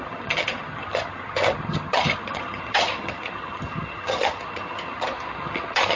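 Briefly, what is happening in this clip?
Irregular sharp knocks and clanks, some loud and some light.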